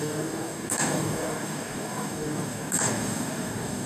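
Two short, sharp computer mouse clicks about two seconds apart, selecting folders in a file browser, over near-silent room tone.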